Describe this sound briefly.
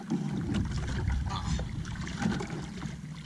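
Water lapping and sloshing against the hull of a small outrigger canoe.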